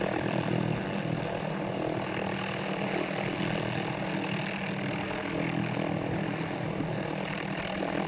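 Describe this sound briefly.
Hughes 369D helicopter hovering overhead, the steady beat of its main rotor over the whine of its Allison 250 turboshaft turbine.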